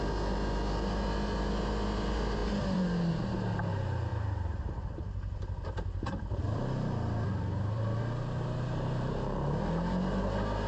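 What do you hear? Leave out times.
Kawasaki KRX side-by-side's parallel-twin engine running at a steady cruise.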